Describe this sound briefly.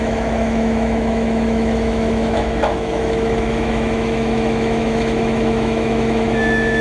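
Fire truck's engine running at a steady speed, a constant even drone.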